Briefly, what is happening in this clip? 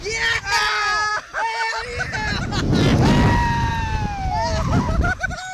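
Two riders screaming and laughing mid-flight on a Slingshot reverse-bungee ride, with wind buffeting the ride-mounted microphone.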